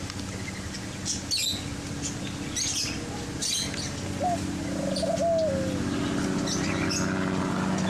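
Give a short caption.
Parakeets giving short, sharp chirps, about ten scattered through.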